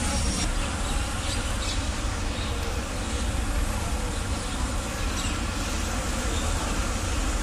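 Steady drone of insects over a low rumble.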